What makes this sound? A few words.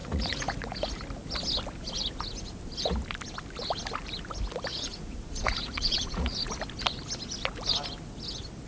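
bird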